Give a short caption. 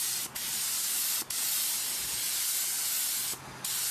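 Gravity-feed paint spray gun hissing as colour coat is sprayed onto a car panel, with brief breaks where the trigger is let off.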